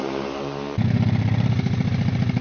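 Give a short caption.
Two-stroke drag-racing motorcycle engine.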